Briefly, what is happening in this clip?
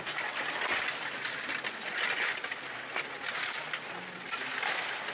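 Stiga table hockey game in play: metal rods sliding and twisting in the table, plastic players and the puck clattering against each other and the boards. A continuous run of rapid clicks and rattles.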